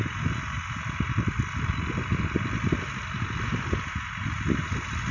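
Wind buffeting the microphone in irregular low gusts, over a steady hiss from the John Deere 2120 tractor and PZ 165 rotary disc mower running at a distance.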